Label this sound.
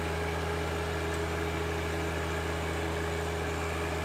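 tractor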